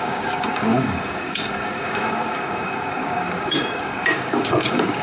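A socket wrench clinking against metal as bolts under a truck are worked loose: a few separate quiet metallic clinks, the loudest a short ringing one a little past halfway.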